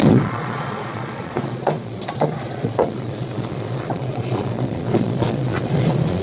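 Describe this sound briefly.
JR West 521 series electric train with Toshiba IGBT-VVVF traction inverters, pulling away from a station.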